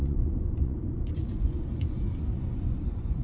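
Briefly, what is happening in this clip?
Steady low rumble of a car heard from inside its cabin.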